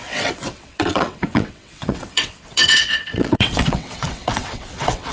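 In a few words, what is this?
scraping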